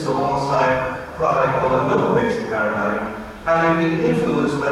Rijeka, Leigh Landy ConversationWith Pierre Schaeffer - iConference PS2010
Rijeka, Croatia